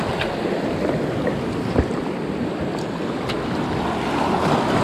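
Small waves washing over a shallow coral reef, a steady surf noise with wind buffeting the microphone. A sharp click about two seconds in and a few fainter ticks.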